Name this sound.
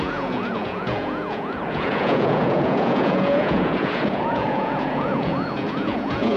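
police siren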